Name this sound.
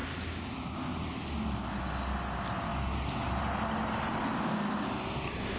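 bus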